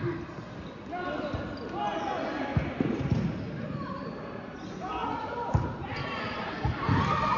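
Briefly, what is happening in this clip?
Volleyball play in a large sports hall: repeated thuds of the ball being hit and striking the court.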